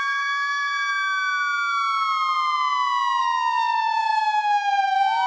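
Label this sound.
siren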